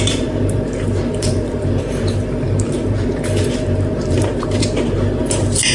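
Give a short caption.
Metal knife and fork clinking and scraping against glass plates, in scattered taps.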